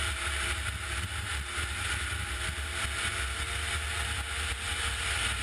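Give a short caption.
Snowmobile engine running steadily at speed, its pitch drifting slightly up and down, under a heavy low rumble of wind on the microphone.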